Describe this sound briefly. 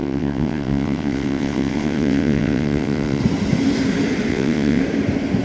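Passenger coaches of a PKP Intercity train rolling past on the rails, a steady run of wheel-on-rail rolling noise with a low hum, as the last carriages of the departing train go by.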